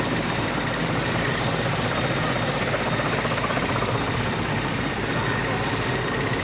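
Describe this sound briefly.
Piston engine and propeller of a vintage biplane running as the plane taxis off. The steady engine noise slowly fades as it moves away.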